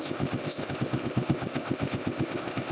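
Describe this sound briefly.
Small engine of an outrigger fishing boat running steadily at a constant speed, with an even, rapid beat that does not change.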